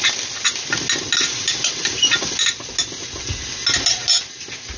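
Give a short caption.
Dissolved palabok sauce mix poured into a hot stainless-steel pan of ground pork and shrimp, sizzling, while a metal spoon clinks and scrapes against the bowl and pan.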